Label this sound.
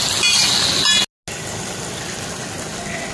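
frying pan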